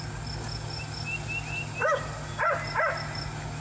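Three short yelping animal calls in quick succession in the second half, over a faint steady background hum.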